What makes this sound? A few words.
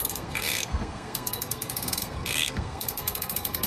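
ratchet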